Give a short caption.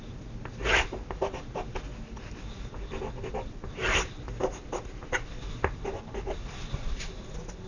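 Chalk scraping and tapping on a chalkboard in scattered short strokes as dimension lines are drawn.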